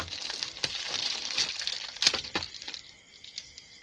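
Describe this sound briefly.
Clear plastic bag crinkling and rustling as an amplifier circuit board is handled and unwrapped, with scattered small clicks and taps.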